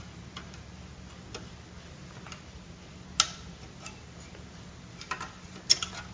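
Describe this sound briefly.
A few faint, sharp clicks and ticks of a metal pallet knife and gloved fingers working against the lifting brass marquetry of a Boulle box lid, over a low steady hum.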